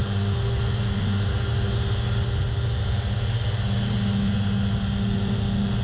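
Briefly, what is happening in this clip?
The Rotax 503 two-stroke twin engine of an ultralight flying boat running steadily in flight.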